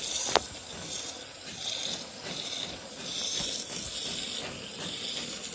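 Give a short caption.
Goat milk squirting into a metal pot during hand milking.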